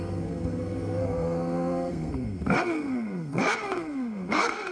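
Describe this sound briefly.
BMW HP4's inline-four engine through a full exhaust system, held at raised revs.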